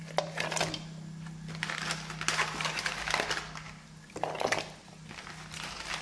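Freshwater mussel shells knocking and scraping against one another and the aluminium pot as they go into the water, in irregular clusters of clicks with light splashing. A steady low hum runs underneath.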